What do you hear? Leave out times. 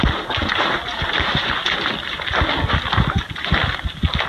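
Footsteps of a group of people walking on packed snow, an irregular run of crunching steps.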